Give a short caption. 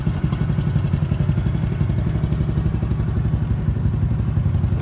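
Honda Super Cub 50 (AA04) single-cylinder four-stroke engine idling steadily, with a fast, even low chug.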